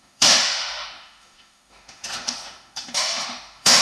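Sharp metal clanks from hand-tool work on the steel base of a portable manual lift truck, each ringing out briefly. A strong one comes early, then a few lighter knocks, and the loudest comes near the end.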